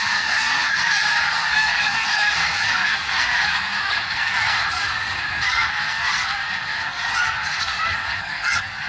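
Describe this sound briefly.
A large flock of snow geese, many of them in flight, calling together in a dense, continuous clamour of overlapping honks.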